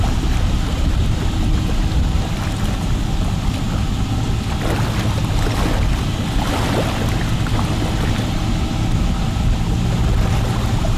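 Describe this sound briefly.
Seaside ambience dominated by wind rumbling unevenly on the microphone, with faint water lapping against the rock wall.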